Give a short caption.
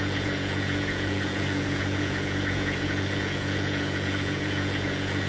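A steady low hum with a faint hiss above it, holding an even level throughout.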